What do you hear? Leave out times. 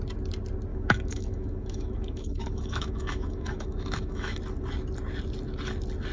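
A ball of baked crunchy clay being crunched: a steady run of crisp crackles and crunches.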